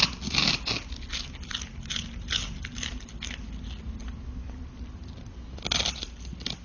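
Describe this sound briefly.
A Cavalier King Charles Spaniel crunching and gnawing a microwaved K9 Highland cheese dog chew: bouts of sharp, crackling crunches with quieter pauses between.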